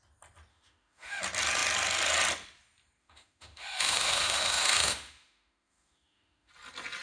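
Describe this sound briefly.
Cordless impact driver driving screws into a 2x4 wall brace.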